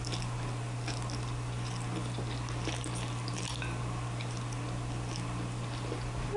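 Close-miked mouth sounds of someone eating udon noodles with chopsticks: soft chewing with scattered small wet clicks, over a steady low hum. A short voiced "mm"-like sound near the end.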